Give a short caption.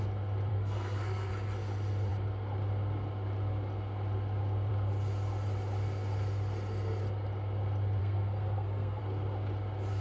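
Metal lathe running with its chuck spinning, a steady low hum throughout. A hiss comes and goes several times as the tool takes light finishing cuts on the metal workpiece.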